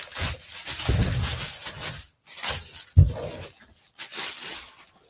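Packaging rustling and crinkling in irregular bursts as a mailed parcel is unwrapped by hand, with a single thump about two and a half seconds in.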